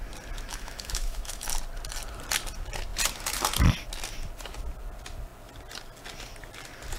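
Foil trading-card pack torn open and crinkled by gloved hands: a run of small crackles, quieter towards the end, with a dull thump about three and a half seconds in.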